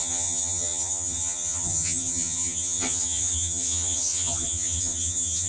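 Steady high-pitched chorus of insects chirping, with a few faint scattered clicks and ticks.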